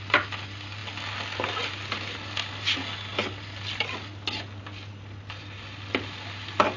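Vegetables sizzling in an aluminium wok with a little water added, cooking down, while a metal spatula stirs them, with scattered sharp clicks and scrapes of the spatula against the pan.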